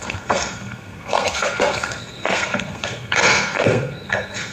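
Plastic makeup products, such as tubes and compacts, clicking and knocking against each other as they are handled in a makeup case: about eight light, irregular taps.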